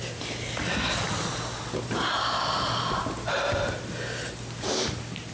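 A woman gasping and breathing hard, a few sharp breathy gasps in a row, the loudest about one and a half seconds in.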